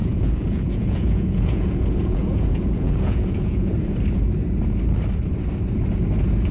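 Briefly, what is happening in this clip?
Steady low rumble inside the cabin of a Boeing 737-500, heard over the wing as the airliner rolls along the runway after touchdown with its ground spoilers up. The rumble is a blend of engine noise and the wheels on the pavement.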